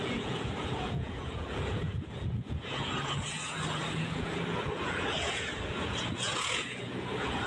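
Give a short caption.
Steady engine and road noise of a car driving on a highway.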